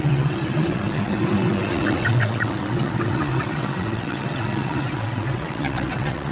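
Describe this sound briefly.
Golden Misri chickens clucking as they peck at scattered grain.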